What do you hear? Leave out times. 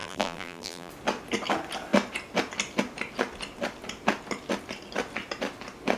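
Close-miked eating sounds of a woman chewing tender beef-rib meat and glass noodles from Korean beef-rib soup.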